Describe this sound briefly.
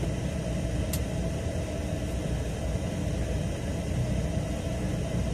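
Semi-truck's diesel engine running at low speed as the truck creeps onto the ferry, a steady low rumble.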